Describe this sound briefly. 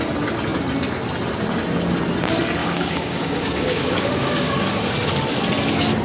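Wall fountain running: a thin stream of water pours steadily from a lion-head spout and splashes into a tiled basin.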